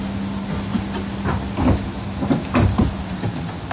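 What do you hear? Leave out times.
Sheets of plywood subflooring being handled and laid onto an RV floor: irregular wooden knocks, bumps and scrapes.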